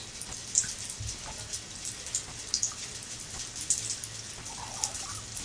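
Thin stream of water from a bathtub tap trickling into the tub, with irregular drip-like splashes a few times a second.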